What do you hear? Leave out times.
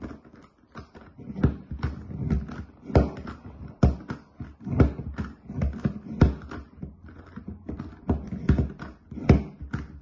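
GAN Megaminx's plastic faces being turned rapidly one-handed: a dense, irregular run of clicks and clacks, with a few short pauses.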